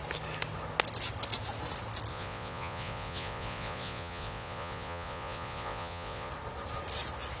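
Pomeranian puppy biting and crunching snow off a snowy evergreen shrub, the branches rustling as it paws at them: an irregular run of crisp crackles.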